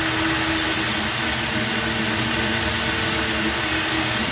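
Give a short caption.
Homemade heavy-duty belt grinder running with a coarse belt, grinding a clamped stack of torch-cut steel hinge ears: a steady motor hum under a hissing grind of metal against the belt.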